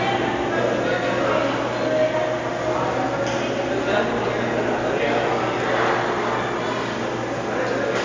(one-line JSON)
{"title": "C., Centro, Maxcanú, Yuc., Mexique - Maxcanú - Marché couvert", "date": "2021-10-21 10:45:00", "description": "Maxcanú - Mexique\nAmbiance sonore à l'intérieur du marché couvert", "latitude": "20.59", "longitude": "-90.00", "altitude": "12", "timezone": "America/Merida"}